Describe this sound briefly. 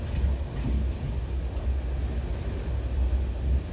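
Passenger train running at speed, heard from inside the coach through a closed window: a steady low rumble with a few faint clicks from the wheels and track.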